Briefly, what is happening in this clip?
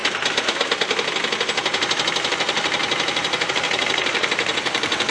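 Hydraulic breaker hammer on an excavator pounding rock in a fast, even run of blows, with the machine's engine running underneath.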